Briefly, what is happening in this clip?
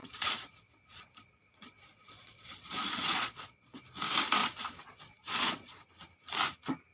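A cloth sock rustling and scraping as it is stretched over a plastic bottle filter and rubbed against a thin plastic lid, in irregular bursts with small clicks and taps between.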